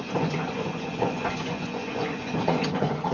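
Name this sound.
water pump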